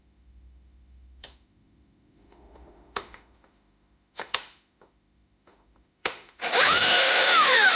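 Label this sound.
chainsaw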